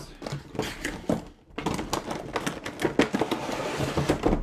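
Packaging being handled: a clear plastic bag crinkling, with quick clicks and taps. There is a brief lull, then a dense stretch of rustling from about two seconds in.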